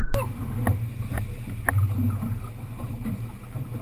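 Boat motor running under way through rough water, with the aluminium hull slapping hard on waves a few times in the first two seconds and wind on the microphone. A short loud low thump right at the start.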